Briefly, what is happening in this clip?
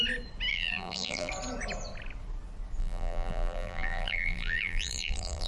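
Small birds chirping in repeated bursts over a steady low hum.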